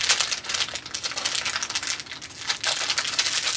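Packaging crinkling and rustling in quick, irregular crackles as it is handled.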